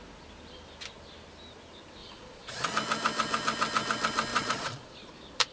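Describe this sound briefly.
Bernina 117-K sewing machine stitching a short run.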